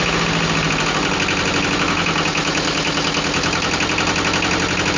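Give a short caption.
Freshly rebuilt Yanmar 2TR20-A two-cylinder diesel in a YM2000B tractor running on new pistons, rings and sleeves.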